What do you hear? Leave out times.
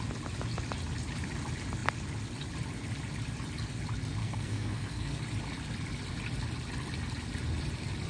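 Water pouring steadily from an old hand-pump spout into a galvanized pail and spilling over the rim of a tipped galvanized tub onto rocks, a continuous splashing trickle into a garden pond.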